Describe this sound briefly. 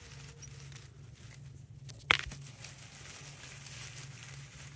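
Close handling noise: soft crackling and rustling of the dry grass nest and the phone, with scattered small clicks.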